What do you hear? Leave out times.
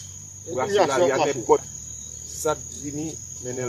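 Insects calling in one steady high-pitched tone throughout, under bursts of men's voices talking.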